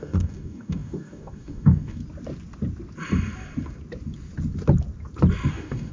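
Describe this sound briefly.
Small waves slapping against the hull of a bass boat in irregular low knocks.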